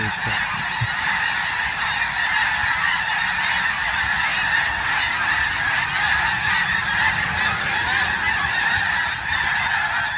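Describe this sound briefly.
A large flock of snow geese honking continuously in a dense, overlapping chorus.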